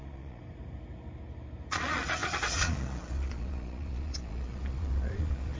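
A pickup truck's 6.2-litre gas V8 running at idle with a steady low rumble. About two seconds in there is a short burst of broad noise, and after it the engine's rumble is a little stronger.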